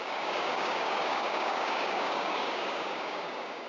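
A large audience applauding, the applause swelling up in the first second and then slowly dying away.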